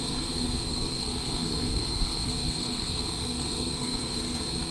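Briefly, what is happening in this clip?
Doosan hydraulic excavator's diesel engine running steadily, with a constant high whine over a low rumble.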